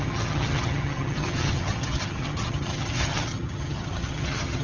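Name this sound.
cat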